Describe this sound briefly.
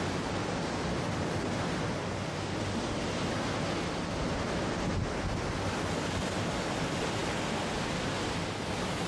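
Steady rushing noise of sea wind and ocean surf, swelling and easing slowly.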